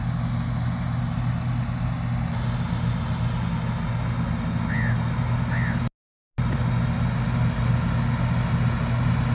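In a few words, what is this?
combine harvester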